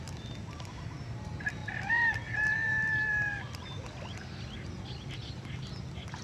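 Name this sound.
rooster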